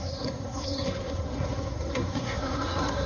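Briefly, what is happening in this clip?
Wooden beehive frames being handled and pressed together by hand: a few light wood-on-wood knocks and clicks.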